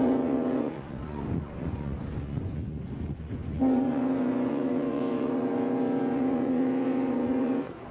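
Queen Mary 2's ship's whistle sounding two blasts: a short one that stops about a second in, then a long, steady one from about four seconds until near the end.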